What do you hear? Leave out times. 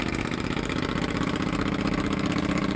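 Ducati Panigale's L-twin engine.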